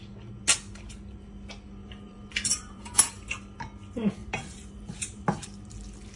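Cooking utensils clinking and knocking against a frying pan and a bowl, about six sharp clinks spread over a few seconds, over a steady low hum.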